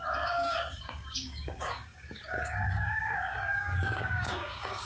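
A rooster crowing twice, a short crow at the start and a longer one from about halfway in that falls slightly in pitch.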